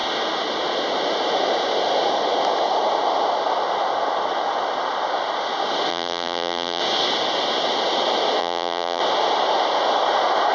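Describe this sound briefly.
Sea waves breaking on the shore and washing up the beach.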